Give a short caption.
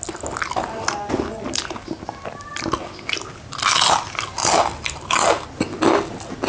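Close-miked crunching and chewing of crispy deep-fried chicken wings, the breaded coating giving many sharp crunches.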